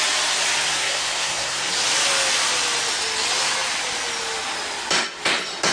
Welding and Hammering
Welding of metal along with the hammering of the metal being welded.